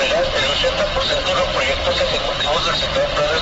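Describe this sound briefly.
Speech from an AM radio newscast recorded off the air: a voice sounding thin and hissy, under steady static.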